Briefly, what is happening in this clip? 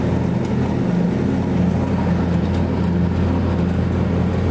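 John Deere D125 riding lawn tractor's engine running steadily at one constant speed while mowing, with no revving or pauses.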